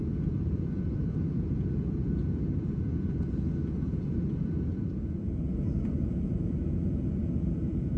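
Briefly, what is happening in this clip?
Cabin noise of a Boeing 737-800 with its CFM56 jet engines running: a steady, loud, low rumble heard from inside the passenger cabin.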